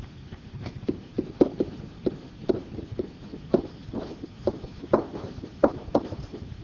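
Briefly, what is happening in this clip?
Pen tapping and knocking on the hard surface of an interactive whiteboard as numbers and units are written.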